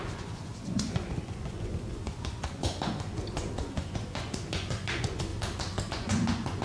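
Massaging hands on skin and hair during a neck massage: faint quick taps and clicks, about three or four a second from about one and a half seconds in, with some soft brushing.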